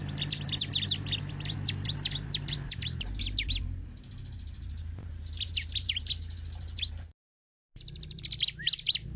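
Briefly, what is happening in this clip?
Bar-winged prinia (ciblek) singing.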